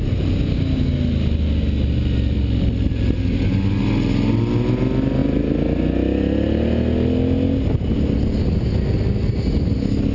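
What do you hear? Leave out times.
Motorcycle engine running on the move, heard from a camera mounted on the bike. Its pitch climbs several times as the bike accelerates out of bends, over a steady low rumble.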